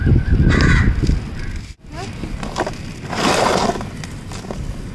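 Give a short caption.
A crow cawing, with rustling and scraping handling noise in between.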